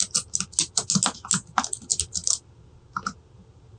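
Typing on a computer keyboard: a quick run of keystrokes for about two and a half seconds, then a couple more clicks a little after three seconds in.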